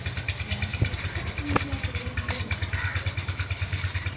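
A small engine chugging steadily and evenly in the background, under the faint rasp of coarse broken wheat being shaken in a round metal sieve over a steel tray.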